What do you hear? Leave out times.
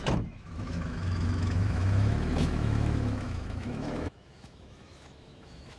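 Clicks and knocks.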